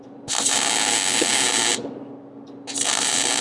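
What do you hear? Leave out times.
MIG welding on steel engine mounts.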